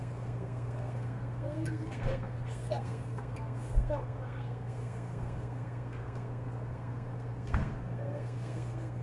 wow. a busy noontime at everyones favorite cafe: CAFE FINA. blanca rests out in the parking lot as chinqi really nails this one.